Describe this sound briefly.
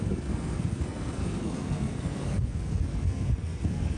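Wind blowing over the microphone in falling wet snow: a loud, steady rumbling hiss with no let-up.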